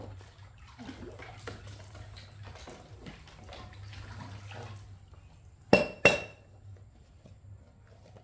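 Kitchen dishes and metal utensils clinking as they are handled, then two loud sharp metal clanks about five and a half seconds in.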